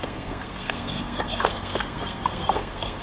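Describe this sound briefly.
Near-quiet outdoor ambience with faint, high-pitched chirping calls all through it, and a few soft knocks.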